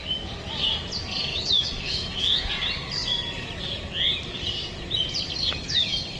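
Birds chirping and calling without a break: many short, quick chirps that swoop up and down in pitch, over faint outdoor background noise.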